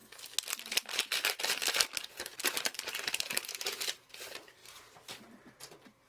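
A Topps Gypsy Queen trading-card pack wrapper being torn open by hand: a dense run of crinkling and tearing for about four seconds, then fainter rustling as the cards are handled.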